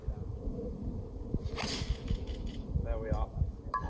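A golf club striking a ball off the tee: one sharp crack about two seconds in, over a low rumble.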